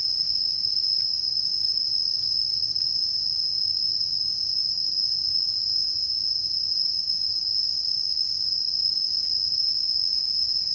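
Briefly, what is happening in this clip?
Chorus of insects giving a continuous, high-pitched steady buzz that does not change.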